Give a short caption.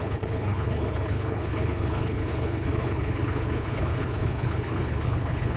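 Farm tractor's diesel engine running steadily while driving, heard from inside the cab.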